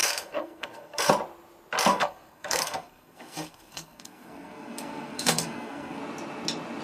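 Ratchet socket wrench clicking in sharp strokes, about one every half second to a second, as the nuts on the water heater's heating-element flange are tightened. After about four seconds the clicking gives way to a steady low hiss with a few faint ticks.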